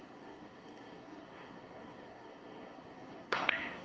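Three-cushion carom billiards shot. Near the end, the cue tip clicks against the cue ball, and a split second later the cue ball strikes an object ball with a sharper, louder click.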